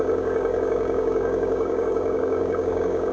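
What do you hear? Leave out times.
Abarth 500's turbocharged 1.4 four-cylinder idling through a Niba Racing 200-cell sports catalytic converter and Inoxcar FICQ-03 rear silencer, a loud but deep exhaust note.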